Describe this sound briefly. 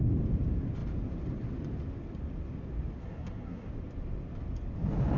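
Thunderstorm: steady rain with rolling thunder.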